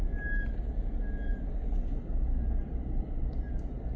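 Toyota Land Cruiser driving slowly, heard from inside the cabin: a steady low rumble of engine and tyres.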